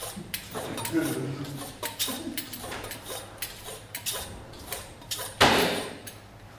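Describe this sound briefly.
Long doner knife honed on a sharpening steel.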